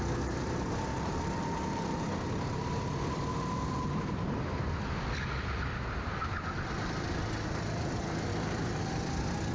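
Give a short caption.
Racing kart's engine heard onboard at speed, its pitch rising and falling steadily through the corners of a lap.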